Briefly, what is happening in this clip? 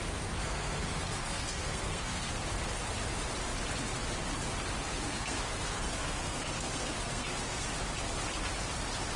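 Heavy rain falling steadily on paving, a street and garden foliage.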